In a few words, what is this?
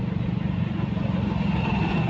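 buzzing drone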